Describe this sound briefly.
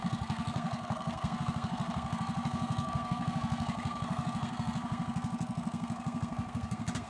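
Coleman CT100U mini bike's small single-cylinder engine running through an aftermarket header pipe and open pod air filter, revved up now and then on the throttle and settling back.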